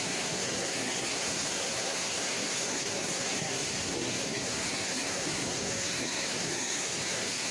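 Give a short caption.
White-water river rapids rushing over and between boulders: a steady, loud, even rush of water.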